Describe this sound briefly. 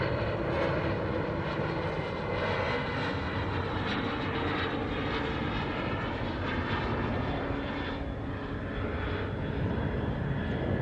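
A distant jet airliner's engines, a low rumble that slowly grows louder.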